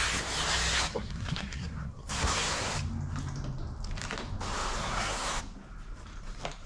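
Wet paint protection film being stretched and worked by hand over a truck fender: a series of bursts of rustling, sliding noise, three longer ones of about a second, over a steady low hum.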